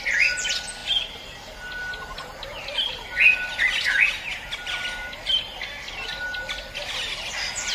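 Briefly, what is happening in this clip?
Many wild birds chirping and calling at once, with a few louder trilled phrases.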